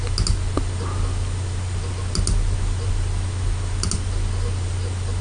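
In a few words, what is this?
computer mouse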